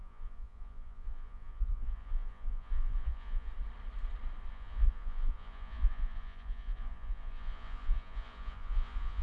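Wind buffeting the microphone on a mountain bike riding downhill over grass, a gusty rumble throughout. Underneath is a steady faint whine from the bike itself.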